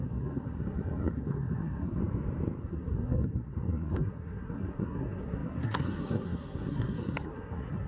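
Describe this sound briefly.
Airbus A330-200's twin Pratt & Whitney PW4000 turbofans on final approach: a steady jet rumble with a whine that rises.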